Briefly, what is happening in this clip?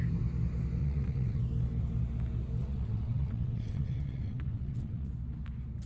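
An engine idling steadily.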